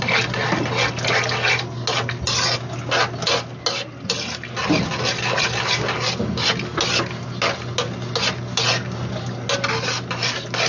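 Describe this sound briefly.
A spoon stirring a simmering sauce in a metal wok, scraping and clinking irregularly against the pan as a thickener is stirred in.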